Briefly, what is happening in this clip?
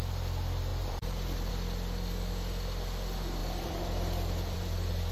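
Narrowboat's engine running steadily under way: a loud, even low drone, broken by a few sudden short gaps.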